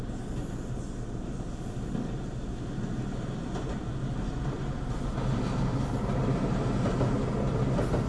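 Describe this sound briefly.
Nishitetsu 600 series two-car electric train passing over a level crossing, heard from inside a waiting car.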